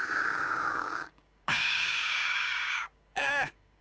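A man slurping green tea from a small tea glass: two long, loud slurps with a short break between them, followed by a brief vocal sound near the end.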